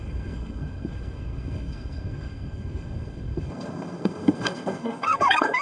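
Outdoor street ambience: a steady low rumble of wind and traffic on the microphone. A little after five seconds in comes a short run of high, wavering, gliding sounds.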